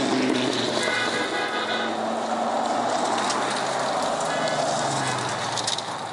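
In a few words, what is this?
cars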